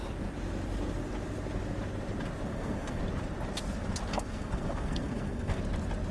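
Inside the cab of a Fiat Ducato diesel camper van driving on a rough dirt track: a steady low engine and tyre rumble, with scattered sharp clicks and knocks from the bumpy surface.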